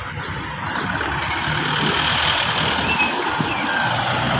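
Road traffic: a motor vehicle's engine hum and tyre noise, swelling a little about a second in.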